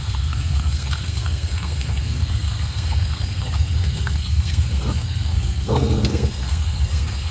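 Cats and a dog eating from bowls: small clicks of chewing and lapping over a steady low rumble, with one brief animal call about five and a half seconds in.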